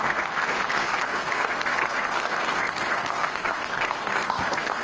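Audience applauding: many hands clapping together at an even level.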